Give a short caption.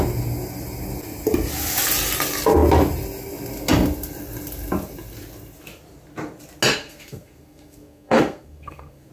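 Tuna, onion and yellow peppers sizzling as they fry in a nonstick frying pan, stirred with a spatula.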